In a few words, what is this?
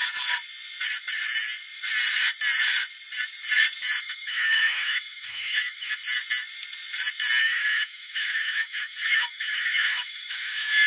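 wood lathe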